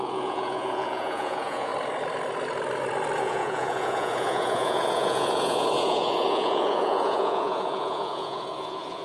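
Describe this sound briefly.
DCC sound decoder in a model Class 37 diesel playing the sound of its English Electric V12 engine through the model's small speaker, with the engine note gliding in pitch. It grows louder as the model passes close by.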